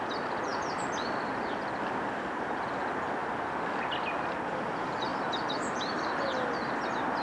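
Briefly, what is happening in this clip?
Many small birds chirping in quick, high calls throughout, over a steady hum of distant road traffic.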